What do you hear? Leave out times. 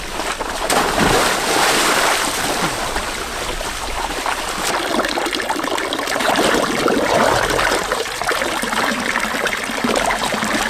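Water splashing as a person plunges into a pool.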